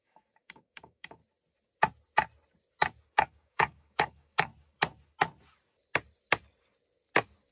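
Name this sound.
chopping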